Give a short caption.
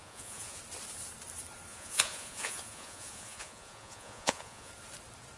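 A baseball smacking into a leather glove during a game of catch.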